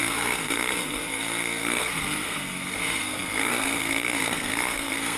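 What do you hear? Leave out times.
Dirt bike engine revving up and falling back over and over as it is ridden, with a steady rush of noise underneath.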